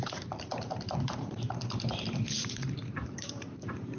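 Typing on a computer keyboard: an irregular run of key clicks over a faint low hum.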